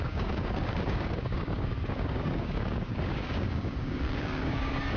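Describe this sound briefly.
Heavy wind rushing over the microphone of a camera mounted on a 2019 Yamaha R6 at track speed.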